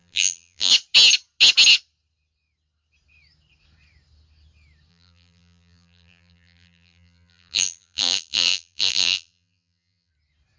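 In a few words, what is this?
black francolin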